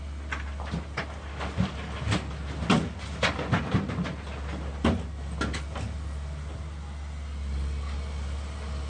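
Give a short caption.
Diesel engines of a Komatsu PC188MR excavator and a Volvo FMX dump truck running steadily, with several bouts of loud knocks and clatter as rock blocks are loaded into the truck's tipper body.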